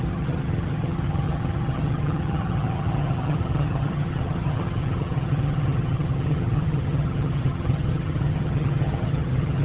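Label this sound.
motor vehicle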